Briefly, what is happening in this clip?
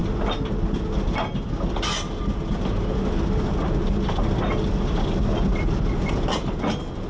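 Small Plymouth gasoline locomotive rolling along the track with a caboose in tow. Its running noise is steady under the wheels' irregular clicking and clatter over the rail joints.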